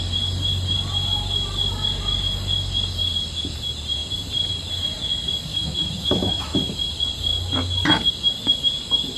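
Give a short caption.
Steady high-pitched insect chirring with a fast pulsing texture, over scattered clicks and scrapes of a metal spoon against clay pots as batter is stirred and flour is mixed.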